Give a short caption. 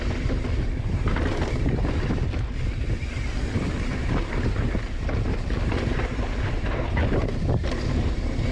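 Wind rushing over an action camera's microphone as a mountain bike descends a dirt downhill trail at speed, with constant rattling and knocking from the bike over rough ground.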